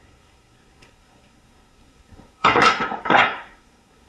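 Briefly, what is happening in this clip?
Turned hardwood chair legs knocking against a wooden chair seat and workbench as they are handled and laid down: a series of sharp wooden knocks at irregular intervals, some in quick pairs.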